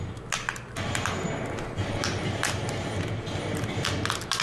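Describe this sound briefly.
Scattered light clicks and taps of small tools and laptop parts being handled while a MacBook Air's keyboard and back plate are worked loose. A low steady hum runs underneath.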